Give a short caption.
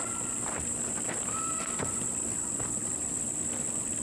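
Steady high-pitched drone of insects in a summer weed field.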